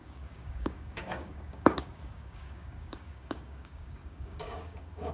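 Metal kebab skewers clicking and knocking against the steel rim of a charcoal grill as they are set down, with a few scrapes as they slide into place; the sharpest click comes about one and a half seconds in.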